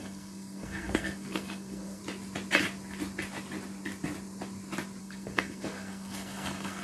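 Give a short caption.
Cardboard parcel being opened by hand: scissors cutting packing tape and the flap being pried and scraped, heard as a scatter of light clicks, snips and scrapes. A faint steady hum runs underneath.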